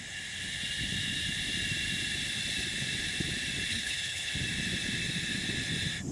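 A steady high-pitched hiss that swells up over about a second, holds, then cuts off suddenly near the end, over a low wind rumble on the microphone.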